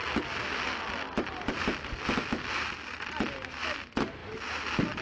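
Fireworks display: a rapid, irregular string of sharp bangs and crackles from bursting aerial shells and rockets, recorded through a mobile phone's microphone.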